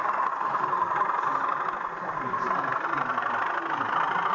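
Recorded diesel engine sound from a sound-fitted model diesel locomotive's onboard speaker, running steadily as the locomotive moves, with the chatter of onlookers around it.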